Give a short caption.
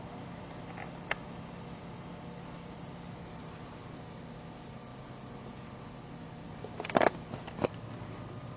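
Low steady hum with a few sharp clicks.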